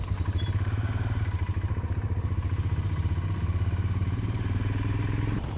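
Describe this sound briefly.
Royal Enfield Himalayan's 411 cc single-cylinder engine running under way, heard from a camera mounted on the bike.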